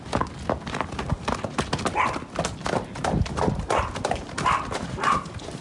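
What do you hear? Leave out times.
Horses trotting across a grass paddock, their hoofbeats coming in a quick irregular run of thuds.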